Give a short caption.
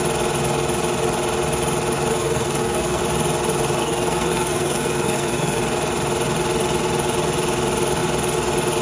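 Film projector running: a steady mechanical whir with several constant hum tones.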